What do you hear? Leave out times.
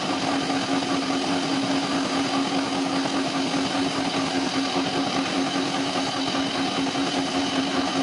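Wooden-clog hollowing machine running, its cutters boring out the insides of two clogs: a continuous dense cutting noise over a steady motor hum.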